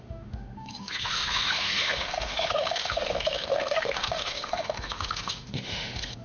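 Water pouring in a steady stream into a rice cooker's inner pot of soaked rice, splashing. It starts about half a second in and stops shortly before the end.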